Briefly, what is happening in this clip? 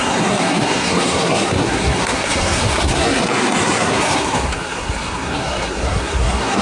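Small waves washing up on a sandy beach.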